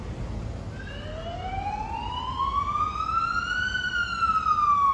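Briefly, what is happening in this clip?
Emergency vehicle siren in a slow wail.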